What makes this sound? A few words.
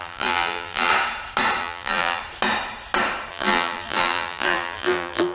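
hammer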